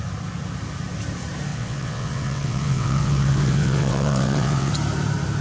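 A motor vehicle's engine running, growing louder to a peak about three and a half seconds in and then easing off slightly, as when it passes by.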